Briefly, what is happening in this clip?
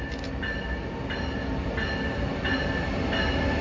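Amtrak Siemens ACS-64 electric locomotive and Amfleet coaches passing close by on the station track.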